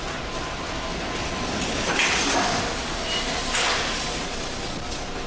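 Steady low rumble and rushing noise heard inside a tanker's wheelhouse in heavy seas: the ship's running rumble mixed with wind and sea wash. The rushing swells twice, about one and a half and three and a half seconds in.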